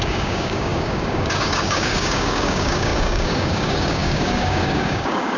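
A car engine being started with the ignition key and then running steadily, with a louder burst about one and a half seconds in.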